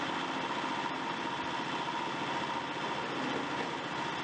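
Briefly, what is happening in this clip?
Cat 352F crawler excavator's diesel engine running steadily under working load.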